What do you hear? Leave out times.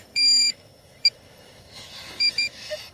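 Minelab Manticore metal detector giving target tones.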